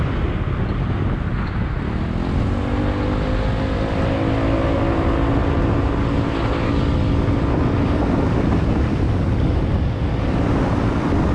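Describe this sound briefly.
Wind buffeting the microphone of a camera on a moving vehicle, a steady rumbling rush.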